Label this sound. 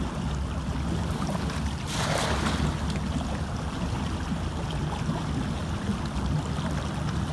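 cast net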